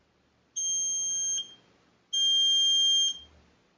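Small buzzer driven by a micro:bit giving two steady, high-pitched beeps about a second long each, with a short gap between. Each beep sounds when the wire dipped into the glass of water completes the water-level circuit between pin 0 and ground.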